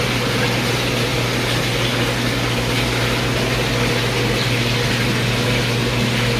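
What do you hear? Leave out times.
Steady rush of running water with a low, even hum, as from an indoor pond's pump and water circulation.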